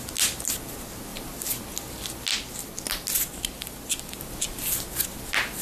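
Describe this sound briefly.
Knuckles cracking.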